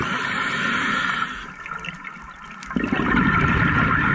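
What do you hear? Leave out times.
Scuba diver breathing through a regulator.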